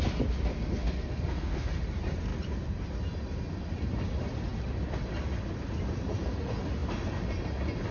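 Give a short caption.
Norfolk Southern freight train's cars rolling past at close range: a loud, steady rumble of steel wheels on the rails.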